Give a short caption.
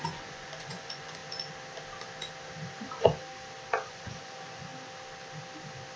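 Scattered computer mouse clicks.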